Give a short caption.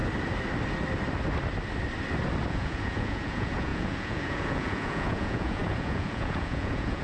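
John Deere 9520RX four-track tractor driving across stubble under load, engine running and tracks rumbling in a steady dense noise.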